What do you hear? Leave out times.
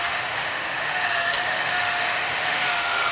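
Tomy Thomas' Race on the Rails toy racing set running: a steady, slightly wavering electric motor whine over the rattle of small plastic trains on the plastic track, with a few clicks.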